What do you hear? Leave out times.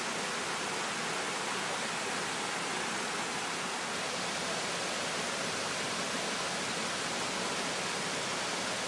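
Waterfall cascading over rock tiers into pools: a steady, even rush of falling water.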